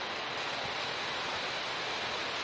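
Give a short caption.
Steady rushing wind noise over a motorcycle-mounted action camera while riding, an even hiss with a faint thin high tone and almost no engine note.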